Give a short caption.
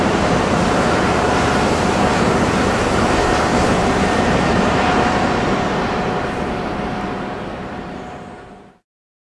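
Steady drone of an icebreaker's deck machinery.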